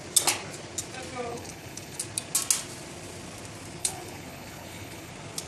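Several scattered sharp clinks of metal tools and glass against a glassblower's metal workbench while a glass horse sculpture is handled, over a steady low hum.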